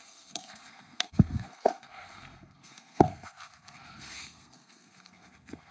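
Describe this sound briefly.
Stonemasonry work: stones being handled and set on a wall, with scattered knocks and scrapes.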